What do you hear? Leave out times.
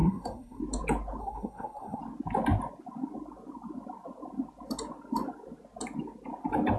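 Computer mouse and keyboard clicks.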